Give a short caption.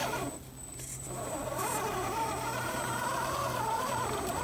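RC rock crawler's drive motor and gearbox whining as it climbs rock.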